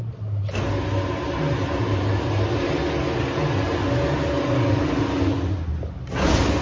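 Mado MEW 621 mixer-grinder's electric motor and worm drive starting up about half a second in and running with a steady whine over a low hum, the grinder head turning empty with no plates or knives fitted. It stops briefly near the end and starts again.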